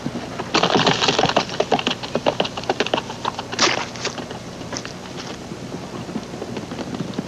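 Polo pony's hooves galloping on turf, a fast patter of thuds that is densest from about a half to three seconds in, with one sharp knock about three and a half seconds in, then fewer, lighter hoofbeats.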